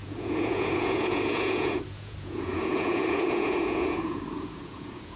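A woman's slow, deep breathing while she holds a yoga stretch. There are two long, faint breaths, each about two seconds, with a short gap between them.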